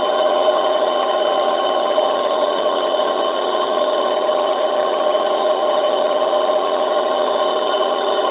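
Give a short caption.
An Electrolux washing machine's electric drive motor running at spin speed with a loud, steady whine of several tones.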